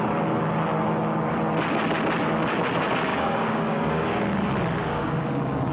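Piston engine of a propeller plane in flight, a steady drone whose pitch drops slightly about four and a half seconds in.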